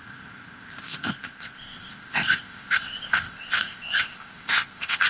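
A plastic bucket of freshly picked bottle gourds being lifted and carried, with footsteps on dry leaf litter: an irregular run of sharp crackles and knocks starting about half a second in. A few faint short high chirps sound between them.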